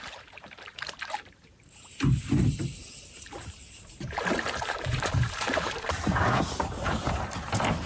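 Water lapping and sloshing against a small boat's hull, with a few loud low thumps a little over two seconds in.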